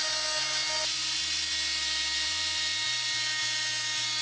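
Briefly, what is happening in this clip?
Oscillating multi-tool running with a steady high-pitched whine as its metal-and-plastic blade cuts the plastic mounting pegs off the back of a car badge.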